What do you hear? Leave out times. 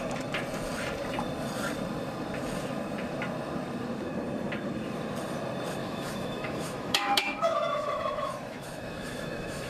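Metal bell scrapers rasping the loosened hair off a scalded hog's hide, a steady scraping.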